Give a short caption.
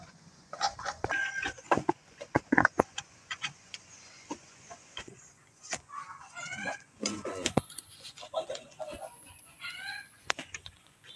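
Scattered light clicks and taps from hand work fitting a plastic signal lamp into the sheet-metal rear body of a jeep.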